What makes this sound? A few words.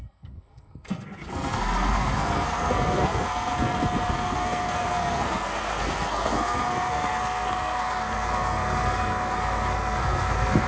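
bulldozer engine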